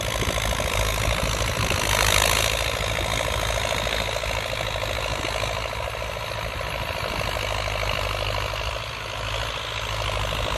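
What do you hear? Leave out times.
Old Belarus MTZ tractor's diesel engine running steadily under load, driving a rear-mounted rotary tiller through the soil.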